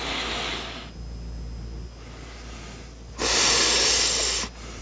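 A person breathing close to the microphone, two breaths: a softer one at the start and a louder one lasting about a second, some three and a half seconds in.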